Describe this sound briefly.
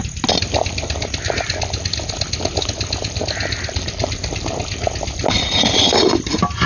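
Steel cooking pot with an ember-covered lid lifted off a brick fire and set down on the ground: scattered metallic clinks and knocks of pot, lid and cloth.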